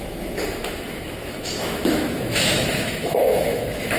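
Footsteps and shuffling on a gritty concrete floor, with a few sharp knocks in the second half, the loudest about three seconds in.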